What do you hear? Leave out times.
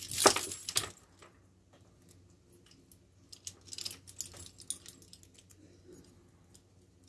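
Steel handcuffs and their connecting chains clinking and rattling in short bursts as the cuffs on the wearer's wrists are worked at to get free of them, with quiet gaps between.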